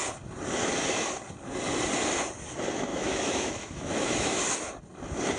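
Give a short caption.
Steady rushing noise of riding fast downhill on groomed snow: wind over the microphone and the board's edges scraping the snow.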